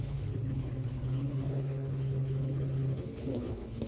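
Motorboat engine running steadily, heard from aboard with a low rumble beneath a steady drone. About three seconds in the engine's low drone drops out and the sound eases a little, as if the throttle is backed off.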